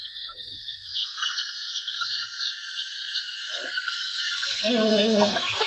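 Domestic chickens clucking while they feed, with a louder drawn-out hen call about four and a half seconds in, over a steady high-pitched background chorus.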